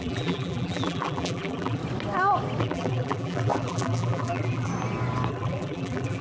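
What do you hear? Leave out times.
Tennis rally on a hard court: the ball struck by rackets and bouncing, a series of sharp pops at uneven spacing.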